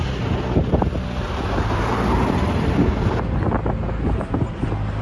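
Wind buffeting the microphone over city street traffic noise, with an abrupt change in the sound about three and a half seconds in.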